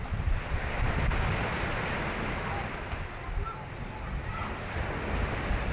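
Wind buffeting the microphone, a low irregular rumble, under a steady rushing outdoor noise.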